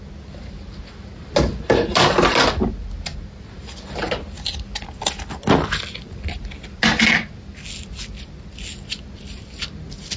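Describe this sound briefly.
Hands scooping glitter slime out of small plastic tubs into a plastic bowl: irregular soft sticky crackles, clicks and crinkles of slime and plastic, with quiet gaps between them.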